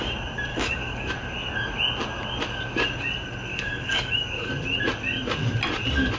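Insects chirping steadily in the background, a rapid run of several short chirps a second, with a low steady hum and a few light clicks of chopsticks.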